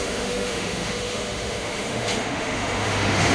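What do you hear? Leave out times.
Automatic fabric spreading machine running, its carriage motor humming steadily as it travels along the cutting table.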